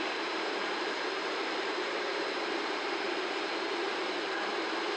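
Steady, even rushing hiss from an EF65 electric locomotive standing at the platform, with no clanks, horn or whistle.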